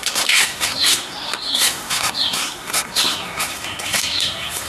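Small birds chirping now and then, over scattered sharp clicks and rustling from objects being handled.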